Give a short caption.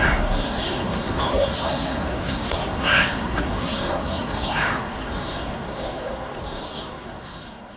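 Birds singing.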